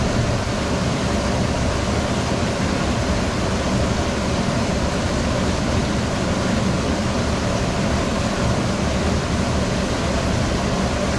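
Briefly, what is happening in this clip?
Laboratory water flume running: a steady rush of water flowing down the channel, with a low steady hum beneath it.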